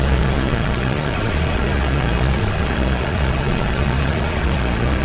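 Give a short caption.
Steady low hum with an even hiss over it, unchanging throughout: the background drone of a covered railway station platform.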